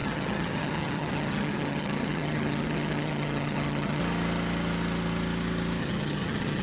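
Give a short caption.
An engine running steadily at an even pace.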